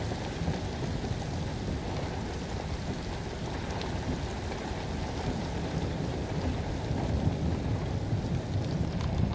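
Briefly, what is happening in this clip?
Heavy thunderstorm rain pouring steadily onto pavement, with a deep rumble of thunder underneath.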